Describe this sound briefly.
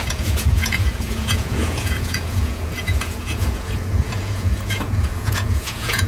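Irregular small clicks and light metallic clinks as the black metal parts of an EDgun Matador R5M air rifle's carrier assembly are handled and fitted together by hand, over a steady low hum.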